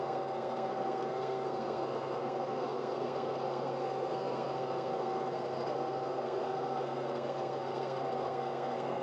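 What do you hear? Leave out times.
An engine or motor running steadily: an even drone with a constant whine that does not change pitch or level.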